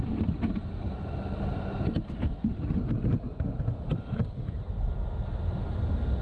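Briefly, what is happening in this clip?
Wind rumbling on the onboard camera's microphone inside a stationary RC truck.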